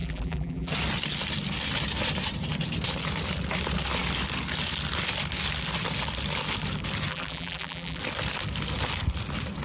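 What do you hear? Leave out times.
Aluminium foil crinkling and crumpling as hands fold and press it into a tight parcel, in a dense run of crackles.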